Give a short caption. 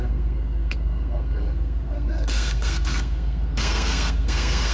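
Dodge Challenger Hellcat's supercharged V8 idling.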